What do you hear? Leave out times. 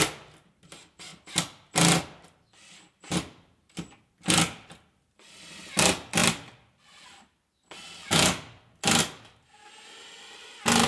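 Cordless drill-driver driving screws in a dozen or so short bursts, each a brief motor whine with gaps between.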